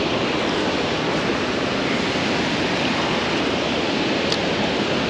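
Water rushing through a dam spillway: a loud, steady rush of falling water.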